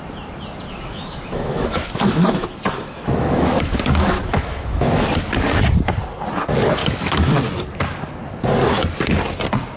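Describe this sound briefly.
Skateboard on a concrete skatepark.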